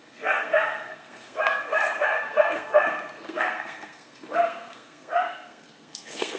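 Dog barking repeatedly: a run of short, fairly high-pitched barks, about one or two a second.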